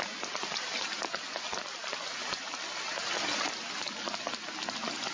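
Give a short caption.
Steady rain falling on the forest canopy, a hiss filled with many small drop patters on leaves and branches.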